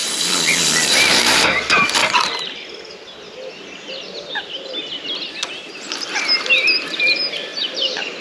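Swish of a carp rod being cast, with line running off the spinning reel, building for about two seconds and cutting off, followed by a few clicks from the reel. Birds chirp throughout.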